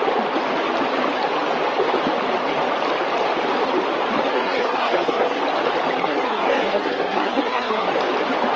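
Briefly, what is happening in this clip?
Shallow rocky stream running, a steady even rush of water.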